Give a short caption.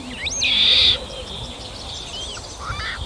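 Birds chirping and calling: short whistled calls and chirps.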